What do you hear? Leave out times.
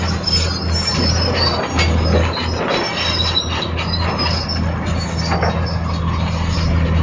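Crawler bulldozer at work.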